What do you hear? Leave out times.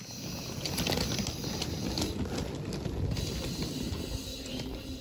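Munipals toy subway cars pushed by hand along a wooden toy train track, their wheels rolling with a steady low rumble and many small clicks.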